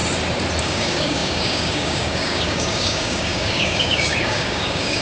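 Outdoor city ambience: a steady low hum of background noise with a few short bird chirps a little after the middle.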